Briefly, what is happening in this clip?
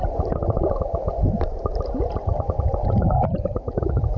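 Sea water heard from a camera held just under the surface: a dull, muffled gurgling full of rapid bubble crackles and pops.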